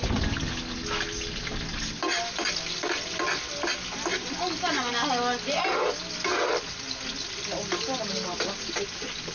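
Chopped onions and vegetables sizzling in a wok, with a metal spatula scraping and stirring against the pan in repeated strokes.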